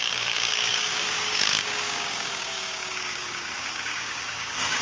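Massey Ferguson tractor's diesel engine running steadily under load as it hauls a trolley heaped with sugarcane. A faint tone slides slowly down between about one and four seconds in.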